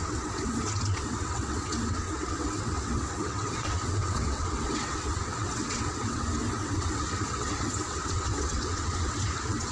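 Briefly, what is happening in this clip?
Chayote (chow chow) pakoda fritters deep-frying in hot oil in a kadai: a steady sizzle dotted with scattered sharp crackles and pops.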